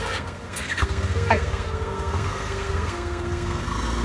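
Auto-rickshaw (tuk-tuk) engine running with a steady low road rumble, heard from inside the open passenger cabin while it drives along.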